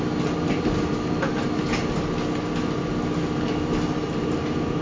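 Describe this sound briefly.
Diesel engine of a KiHa 40 series railcar running steadily as the train travels along the line, heard from the driver's cab, with a few scattered sharp clicks.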